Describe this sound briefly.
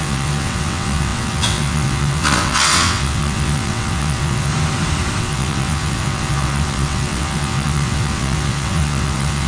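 Steady low rumble of commercial-kitchen machinery and ventilation.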